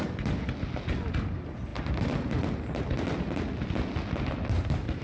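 Aerial fireworks display: a dense, irregular run of bangs and crackles from shells bursting overhead.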